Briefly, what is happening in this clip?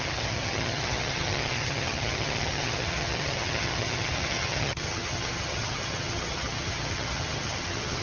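Rushing mountain creek.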